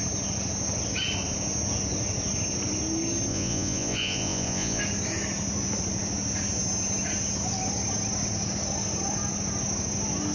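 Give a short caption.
Steady high-pitched insect chorus, with a few brief bird chirps scattered through it.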